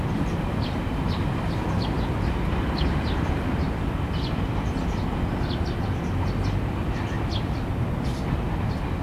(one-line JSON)
{"title": "中琉紀念公園, Hualien City - in the Park", "date": "2014-08-29 10:23:00", "description": "in the Park, Traffic Sound, Birds, Sound from the railway station\nZoom H2n MS+XY", "latitude": "24.00", "longitude": "121.60", "altitude": "19", "timezone": "Asia/Taipei"}